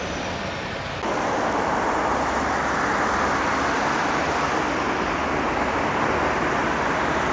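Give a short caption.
Optare Solo single-deck bus pulling away from a stop, its engine running under a high-pitched whine that rises, dips and rises again as it gathers speed.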